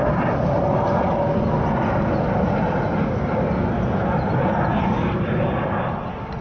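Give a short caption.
Distant engine drone over a steady low rumble.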